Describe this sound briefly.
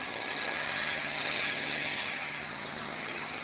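Dassault Falcon 900 business jet's three tail-mounted turbofan engines running at taxi power: a steady jet whine and rushing hiss that rises and falls gently in level.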